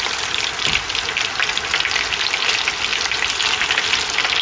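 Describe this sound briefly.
Breaded shrimp deep-frying in oil heated to 180 °C, a dense, steady crackling sizzle.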